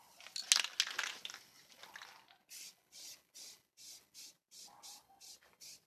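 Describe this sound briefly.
Aerosol spray-paint can being shaken.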